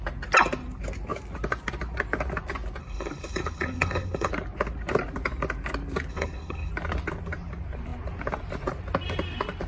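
Chickens pecking feed at a plastic feeder: rapid, irregular beak taps on plastic and dirt, with one sharp, louder knock about half a second in and a short high chirp near the end.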